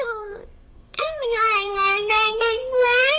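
A man's voice making a long, high-pitched falsetto "eeee" squeal, held with a slight wobble in pitch. It opens with a short breathy hiss and breaks off briefly about half a second in before the held note starts again.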